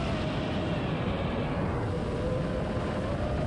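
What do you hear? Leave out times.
iFlight Nazgul5 V2 five-inch FPV quadcopter's brushless motors and propellers whining at a steady, slightly wavering pitch, over rushing wind noise.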